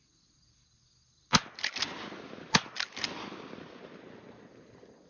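Shotgun shots fired at a dove: a cluster of sharp blasts, the two loudest about a second apart, with lesser cracks after each and a rolling echo that fades over the next few seconds.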